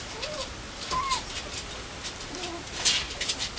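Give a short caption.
A mame shiba (miniature Shiba Inu) puppy giving a few faint, short whimpers, with soft clicks and rustles as it mouths a plush toy.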